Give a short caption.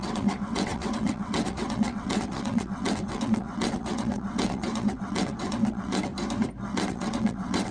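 HP DeskJet 2600 series inkjet printer printing a page: quick, regular clicking over a steady low hum as the sheet feeds out.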